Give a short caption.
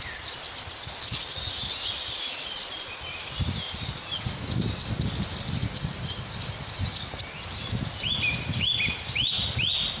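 Countryside ambience: crickets trill steadily and high-pitched throughout.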